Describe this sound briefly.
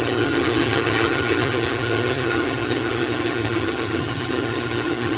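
Skid steer's diesel engine running steadily under load as it drives a Rockhound landscape rake across the soil, an even unbroken drone with a low hum beneath.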